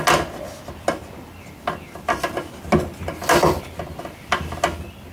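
Irregular clicks and knocks from handling an oil-filled heater's metal casing and its power cord while a wire is untangled, with louder knocks just after the start and about three and a half seconds in.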